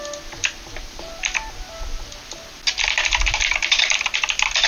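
Typing on a computer keyboard: a few scattered key clicks, then fast, continuous typing from about three seconds in.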